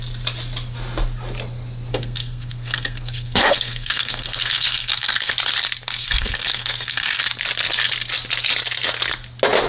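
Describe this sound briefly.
Thin plastic cartridge bags crinkling and tearing in irregular bursts as ink cartridges are unwrapped by hand, with a few sharp knocks, over a steady low hum.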